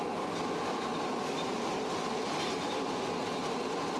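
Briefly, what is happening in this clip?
The running noise of the 1932 Sécheron T9 electric locomotive, heard from its cab: a steady hum and rumble from the motors and from the wheels on the rails.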